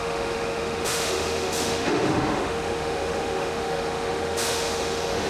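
Osaka Metro Midosuji Line subway train at an underground platform: three short hisses of compressed air released from its brakes, over a steady electrical hum and low rumble.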